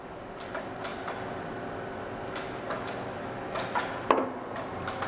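Metal rotary indexing table housing being lowered along tapered steel locating rods onto its mounting plate: scattered light clicks and knocks of metal on metal, a short scrape about three and a half seconds in, and a low thud near the end.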